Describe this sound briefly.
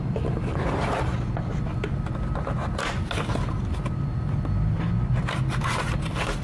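Tissue paper and clear plastic wrapping crinkling and rustling in the hands, with small sharp clicks and taps of cardboard and plastic parts, over a steady low hum.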